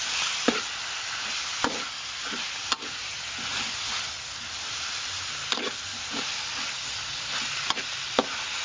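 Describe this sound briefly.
Minced meat sizzling in hot oil in a wok. A metal spatula scrapes and clacks against the wok at irregular intervals as the meat is stirred and broken up.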